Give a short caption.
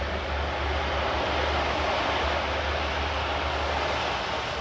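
Lockheed C-130 Hercules four-engine turboprop running on the runway before take-off, a steady drone with a deep rumble underneath.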